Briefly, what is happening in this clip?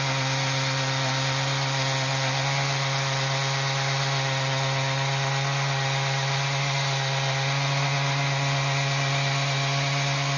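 Stihl MS661 two-stroke chainsaw running steadily under load in an Alaskan chainsaw mill, ripping a slab lengthwise along a spalted maple log. The engine pitch holds even throughout the cut.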